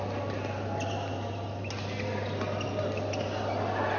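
Badminton rackets hitting shuttlecocks in a large sports hall: sharp, short cracks at irregular intervals, several a second at times, from the rallies on this and neighbouring courts.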